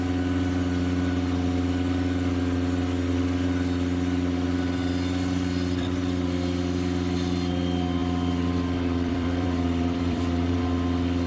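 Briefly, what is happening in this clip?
Ventrac 4500Z compact tractor's engine running steadily at a constant speed as the machine drives along, with a few brief faint high hisses over it.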